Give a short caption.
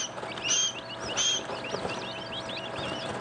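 Quail chicks peeping.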